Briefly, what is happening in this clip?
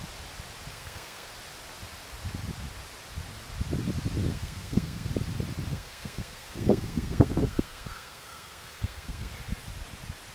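Scouring stick (ramrod) ramming the charge down the barrel of a .70 calibre matchlock musket. Dull knocks and thuds come first.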